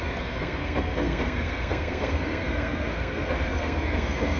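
Diesel locomotive hauling a passenger train across a bridge: a steady low rumble of engine and wheels on the rails, slowly getting louder as it comes closer.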